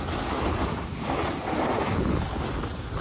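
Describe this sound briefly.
Snowboard sliding and scraping over chopped-up, crusty snow, a continuous rushing noise that rises and falls through the turns, with wind buffeting the phone's microphone.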